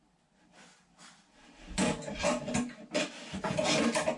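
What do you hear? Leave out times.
Repeated knocks, clicks and clatter of hard plastic parts against a ceramic toilet cistern as the siphon is worked loose and handled.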